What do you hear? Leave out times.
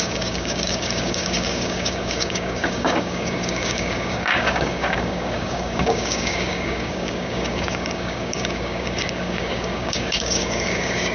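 Small steel parts of a .22 bolt-action rifle bolt being handled and taken apart: scattered metallic clicks and taps.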